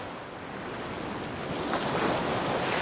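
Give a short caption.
Ocean surf: waves rushing in and breaking.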